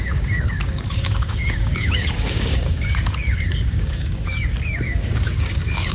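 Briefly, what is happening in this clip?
Small birds chirping.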